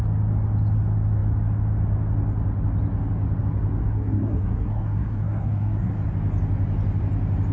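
A distant engine drones steadily as a constant low hum, with no rise or fall.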